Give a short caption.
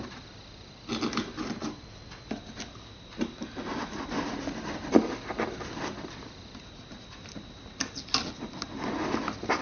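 Blue masking tape being peeled off a model rocket's body tube and fins, in short scattered tearing rips with crinkling and light clicks as the tape is pulled away and handled.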